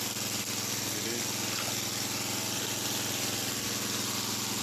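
Small engine running steadily at an even speed.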